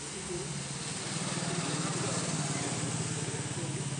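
A passing motor vehicle's engine: a low buzzing drone that grows to its loudest about two seconds in, then slowly fades.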